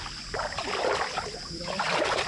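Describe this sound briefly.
Shallow muddy creek water splashing and sloshing in irregular bursts.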